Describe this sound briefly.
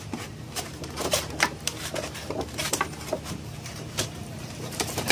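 Crinkling and rustling of plastic packaging being handled, many short crackles and clicks, over a steady low hum.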